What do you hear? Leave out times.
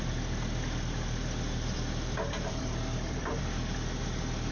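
Diesel engine of a compact earthmoving machine running steadily.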